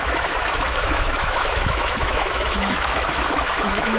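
Water trickling steadily through a muddy field, with a few sharp clicks.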